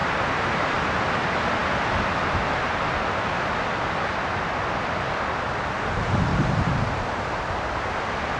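Breeze blowing steadily through foliage, an even rustling hiss, with a low rumble of wind on the microphone about six seconds in.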